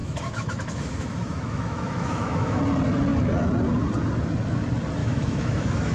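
A road vehicle's engine and traffic noise, a steady low rumble that grows louder about one and a half seconds in.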